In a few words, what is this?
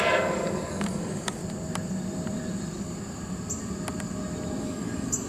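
train horn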